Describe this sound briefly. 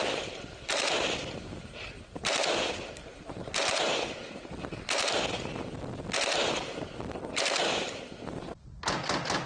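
Gunshots from a VULKAN-M bullpup AK-pattern rifle.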